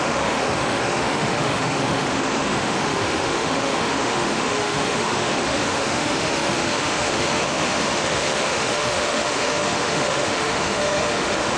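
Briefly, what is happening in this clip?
Stork TM410 six-cylinder diesel engines running steadily in their engine room, producing a loud, dense mechanical din with a few steady whining tones in it.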